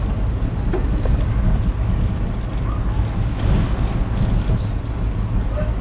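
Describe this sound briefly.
Steady low rumble of a bicycle rolling over brick paving, with wind buffeting the microphone and a few light rattling clicks.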